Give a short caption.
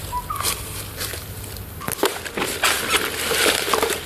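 A long knife chopping into a green coconut, sharp strikes in clusters with splashy hiss between them. Short rising bird chirps come now and then.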